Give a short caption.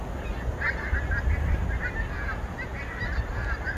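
A large flock of migrating wild geese flying over in formation, many birds honking at once in a continuous overlapping chorus, with a low rumble underneath.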